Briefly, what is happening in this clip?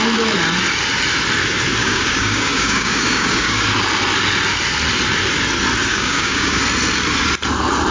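Toy race cars running round a plastic racing track, a steady small-motor whir.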